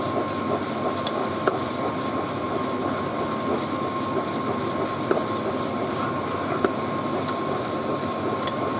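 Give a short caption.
A pot of glutinous rice cooking down in coconut milk and sugar for biko, nearly done, bubbling as a plastic spoon stirs it, with scattered light clicks. Under it runs a steady mechanical hum with a thin, steady whine.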